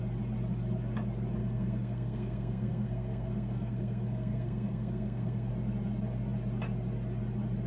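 Steady low mechanical hum of a running kitchen appliance motor or fan, with a couple of faint light knocks from a wooden rolling pin on a wooden roti board.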